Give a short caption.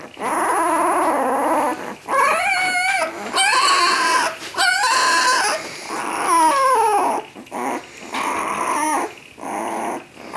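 Litter of ten-day-old puppies whining and squealing almost without pause, short wavering cries rising and falling and overlapping one another.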